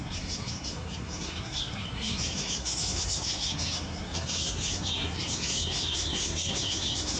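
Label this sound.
birds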